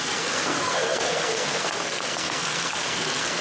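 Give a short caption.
Pork and vegetables sizzling in a frying pan on a gas burner while sauce and miso are stirred in with chopsticks.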